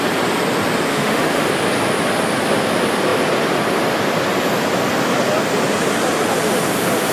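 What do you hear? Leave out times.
Steady, loud hiss of steam escaping from a live steam model locomotive, with no change in level.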